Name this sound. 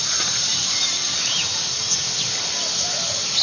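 bird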